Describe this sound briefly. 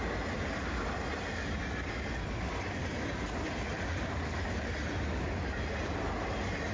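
Freight cars of a fast Florida East Coast freight train rolling past at speed: a steady, loud rumble and clatter of steel wheels on the rails.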